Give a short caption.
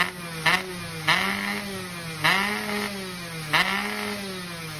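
Two-stroke racing underbone motorcycle engine with a racing exhaust, revved on the stand: the throttle is held open briefly.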